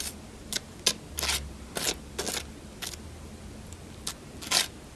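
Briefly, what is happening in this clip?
Plastic palette knife scraping and smearing thick paint on a hard surface, folding yellow and dark blue together into green.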